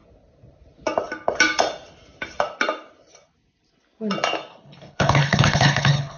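A wooden spoon knocks and scrapes against a stainless steel saucepan and bowl in short separate clinks. Then comes a denser run of stirring and scraping in the stainless bowl of strawberry coulis, ending in a sharp knock.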